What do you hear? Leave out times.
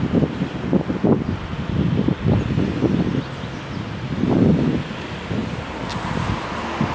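Electric lift motor of a CH5065 portable scissor-lift platform running steadily as it slowly raises a folded power wheelchair.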